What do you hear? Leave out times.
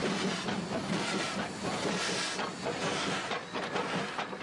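Steam locomotive working hard at the head of a freight train, its exhaust chuffing in a steady beat that grows louder as the engine comes close and passes.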